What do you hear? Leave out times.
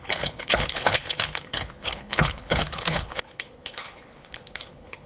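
Plastic piping bag crinkling and rustling as it is handled and a plastic scraper pushes choux dough down toward the tip.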